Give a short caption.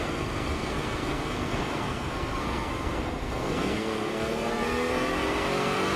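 Twin-turbo BMW engine, heard through a microphone in the engine bay, running at a steady cruise.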